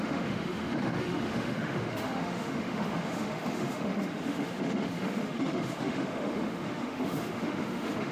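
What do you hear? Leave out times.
Inside a Midosuji Line subway car under way: a steady low rumble from wheels and motors, with irregular clacks as the wheels pass over rail joints.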